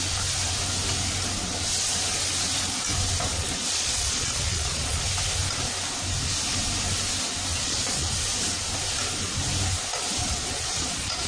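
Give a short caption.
Tomatoes and onions frying with a steady sizzle in an aluminium kadai, while a slotted metal spoon stirs and scrapes against the pan with scattered clinks. A low steady hum runs underneath.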